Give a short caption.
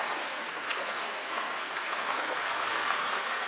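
Small waves lapping at the water's edge.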